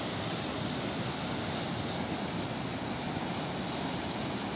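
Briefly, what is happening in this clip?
Muddy river floodwater rushing in a steady, loud noise with no pauses.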